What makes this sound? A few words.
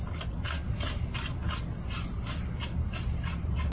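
bicycle crank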